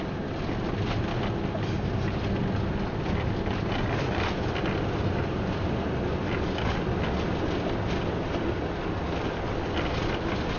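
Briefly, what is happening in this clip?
Two-wheel-drive van driving along a snow-covered road: a steady drone of engine and tyre noise, with scattered faint clicks and knocks.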